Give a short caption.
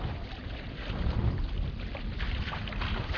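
Wind noise on the microphone and choppy waves splashing irregularly against the bow of a small wooden sailing kayak under sail.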